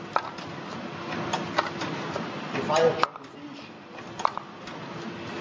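Meyer potting machine's pot destacker running with a steady hum and irregular sharp clicks and knocks, about six of them, as fibre pots are pulled off the stack and dropped into holders.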